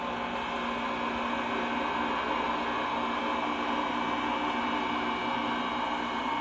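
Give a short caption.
Electric fish grinder running steadily as it grinds fish into chum, a continuous motor drone with several held tones.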